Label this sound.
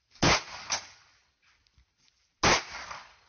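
pistol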